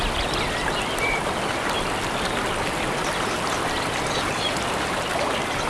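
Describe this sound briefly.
Rushing water of a mountain stream, a steady even hiss that does not let up.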